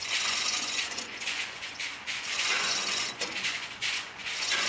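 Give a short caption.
Three-ton manual chain hoist being hauled by its hand chain: rapid ratcheting clicks and rattling chain, rising and falling in surges with each pull, as the hoist lifts a five-ton steel plate.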